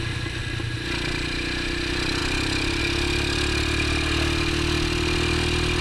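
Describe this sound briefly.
X19 super pocket bike's small single-cylinder engine running while riding.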